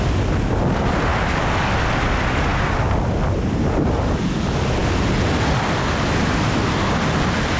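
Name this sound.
wind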